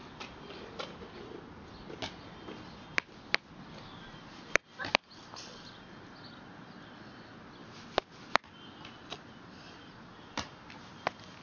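Scattered sharp clicks and knocks, each very short, over a steady background hiss.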